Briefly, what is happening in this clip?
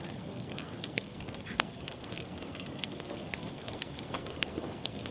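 Wood log fire burning, crackling with frequent sharp pops over a steady hiss.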